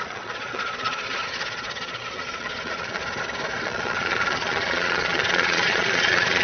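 Diesel-electric freight locomotives, a GE U20C leading two GE U15Cs, approaching head-on. The engines' running grows steadily louder as they near.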